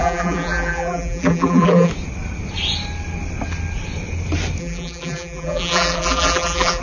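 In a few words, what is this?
rooster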